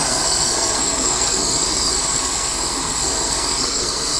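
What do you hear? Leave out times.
Bernzomatic butane micro torch burning.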